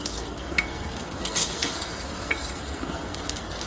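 Metal utensil scraping and clicking against a nonstick frying pan and a plate as tawa-fried brinjal slices are lifted out and served: a few short scrapes and taps, the loudest about one and a half seconds in.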